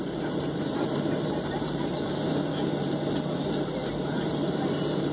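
Cabin noise inside a Boeing 737-700 taxiing onto the runway: the CFM56-7B turbofan engines running at taxi power, heard as a steady rumble with a constant low hum.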